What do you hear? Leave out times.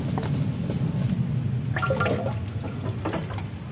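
Used oil draining from a Kubota DC68G combine harvester's gearbox into a metal funnel, a thin trickling stream. Several light clicks and metal knocks come from handling at the drain.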